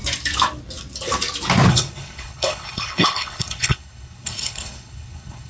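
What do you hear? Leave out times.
Water poured from a plastic jerrycan into a black kettle in several spells, with knocks and clinks as the kettle and can are handled.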